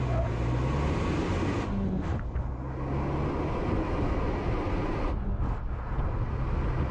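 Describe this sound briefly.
2021 Ford Bronco's 2.3-litre EcoBoost turbo four-cylinder pulling under acceleration.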